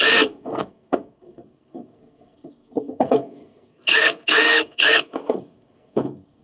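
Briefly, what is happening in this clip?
Cordless drill/driver running in several short bursts as it drives the screws that mount a new contactor in an air conditioner's control panel, after a few scattered clicks and knocks of parts being handled.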